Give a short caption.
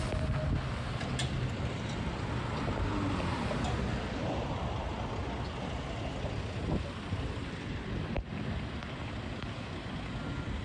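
Road traffic going by at an intersection: engines and tyres of passing cars, pickups and a heavy dump truck, with wind on the microphone.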